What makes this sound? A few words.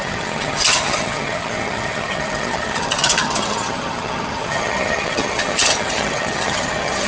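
baking tray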